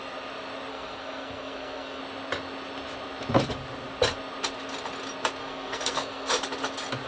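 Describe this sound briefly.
Metal cookware knocking and clinking on a stove.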